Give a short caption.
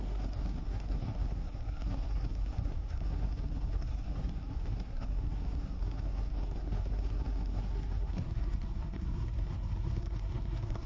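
Four-cylinder 4BT Cummins turbo diesel in a 1971 Dodge pickup, heard from inside the cab while driving.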